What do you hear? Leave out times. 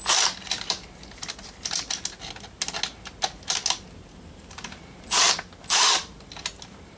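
Intermittent clicks, clinks and short runs of quick metal-on-metal clicking as the mounting bracket and bolts are fitted by hand onto a replacement HVAC blower motor.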